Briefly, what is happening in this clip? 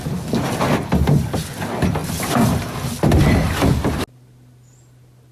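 A plastic kayak being heaved up and hauled, with rough scraping and several dull thumps.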